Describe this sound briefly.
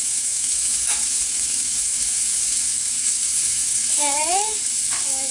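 Food sizzling steadily on a hot Blackstone flat-top griddle as tortellini is tipped on and spread with a metal spatula, with a few sharp clicks of the spatula on the steel.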